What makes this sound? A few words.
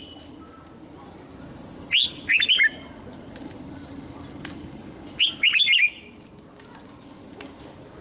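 bulbul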